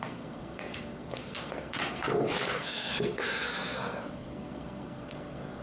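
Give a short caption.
Hands handling small plastic Lego parts and a sticker sheet: scattered light clicks and taps.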